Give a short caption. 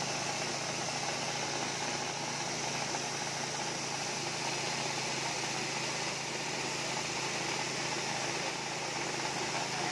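Small petrol engine running at a steady speed, driving a portable dry-coffee huller.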